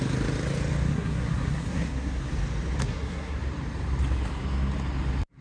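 A motor vehicle's engine running close by, a steady low rumble that cuts off abruptly near the end, leaving faint outdoor background.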